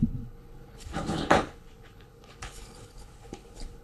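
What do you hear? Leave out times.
Small objects handled on a desk.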